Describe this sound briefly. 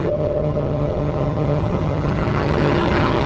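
Car driving.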